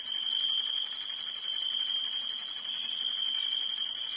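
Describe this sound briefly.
Summer-night insect chorus of crickets trilling steadily: one very high-pitched continuous trill over a lower, slightly wavering one.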